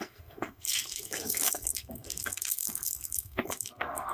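Wet cast net, heavy with its catch, rustling and crackling in irregular short bursts as it is lifted and dragged over muddy grass.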